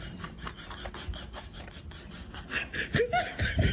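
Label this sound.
cat eating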